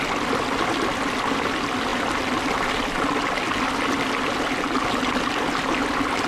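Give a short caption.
A paddle-wheel aerator's motor runs as its paddles splash through pond water.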